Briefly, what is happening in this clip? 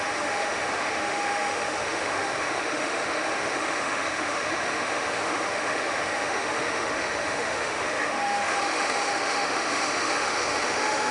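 Large farm tractor's engine running steadily while the hydraulics hold its tipping trailer raised to dump chopped corn silage.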